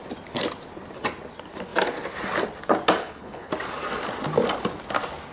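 Cardboard box flap opened and a clear plastic tray holding the antenna slid out and handled: irregular rustles, scrapes and light knocks of cardboard and plastic packaging.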